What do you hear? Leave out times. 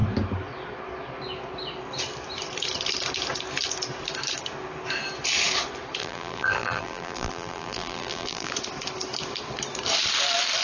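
Hot oil in a metal kadai with scattered crackles.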